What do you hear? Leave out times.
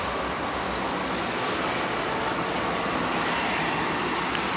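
1999 Nissan Sentra SE Limited's engine running steadily at idle just after start-up.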